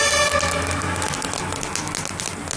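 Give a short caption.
Emergency vehicle's two-tone siren, switching back and forth between a low and a high tone, over dense crackling and popping from a burning wooden garden shed.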